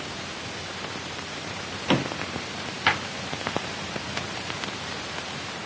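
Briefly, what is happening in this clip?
Steady hiss of an old 1940s film soundtrack.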